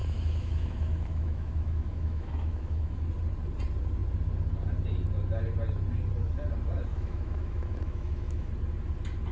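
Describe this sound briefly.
Steady low rumble of an Alexander Dennis Enviro400 MMC double-decker bus under way, engine and road noise heard from inside the passenger saloon.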